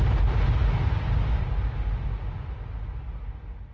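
Low, noisy rumble of the outro soundtrack's deep boom dying away, fading steadily to almost nothing.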